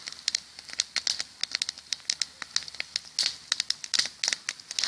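Wood campfire crackling, with irregular sharp snaps and pops from the burning sticks. A short rush of hissing noise comes in near the end.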